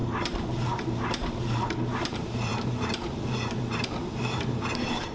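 Automatic meat slicer running, its carriage shuttling a frozen block of meat past the blade: a motor hum with a clack at each stroke, a little over two strokes a second. The strokes stop near the end.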